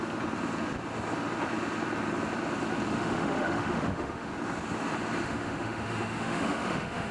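Blustery wind buffeting the microphone with a steady crackle, over the continuous drone of diesel earthmoving machines, a Volvo tracked excavator and a crawler dozer, working in the cutting.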